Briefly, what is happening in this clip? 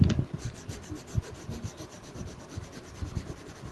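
Coloured pencil shading on paper: soft scratchy rubbing strokes in irregular bursts with short pauses between them.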